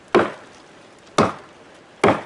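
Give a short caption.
Condor Bush Knife, a heavy billhook-style blade, chopping into a thick tree limb.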